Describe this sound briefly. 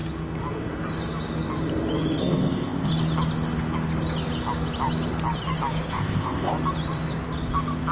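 Frogs calling from a marsh: many short calls overlapping in a chorus, with birds chirping and trilling higher up, over a steady low hum.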